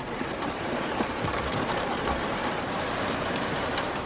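Heavy rain falling on a minivan's roof and glass sunroof, heard from inside the cabin as a steady hiss with many small scattered ticks of drops.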